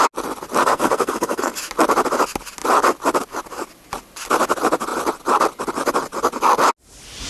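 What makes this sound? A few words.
sound effect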